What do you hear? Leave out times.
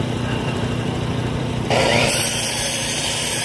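Timbery M100 portable band sawmill's small gasoline engine running steadily.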